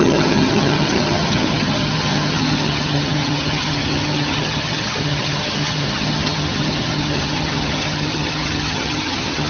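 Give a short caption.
Diesel engine of a heavily loaded light truck labouring up a steep wet climb, its low drone fading as it pulls away, under a steady hiss of rain.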